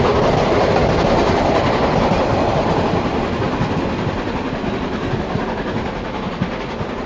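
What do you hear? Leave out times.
Harz narrow-gauge steam locomotive working past with its train of coaches.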